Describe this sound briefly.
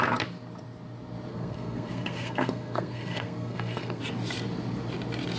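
Handling sounds of a hollow plastic container and a rubber-sheathed electrical cable knocking and rubbing as the cable is fed through a hole in the container.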